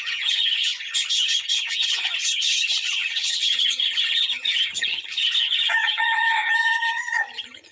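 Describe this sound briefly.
A flock of budgerigars chattering and warbling nonstop.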